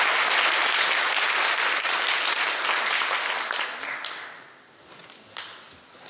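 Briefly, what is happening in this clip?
Audience applauding.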